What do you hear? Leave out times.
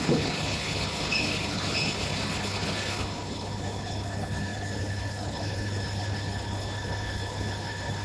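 Pneumatic paste filling machine running with a steady low hum.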